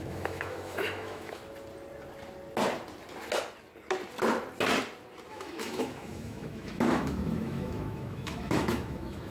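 Plastic water bottles knocking onto a concrete floor, several sharp knocks at uneven intervals, a quick run of four about halfway through and two more later.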